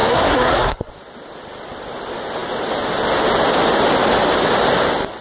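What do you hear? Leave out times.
Shallow creek running over rocks in riffles: a steady rush of water.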